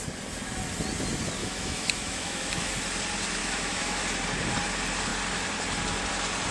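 Electric locomotive hauling a passenger train as it pulls slowly away from a station platform: a steady running noise with a faint whine.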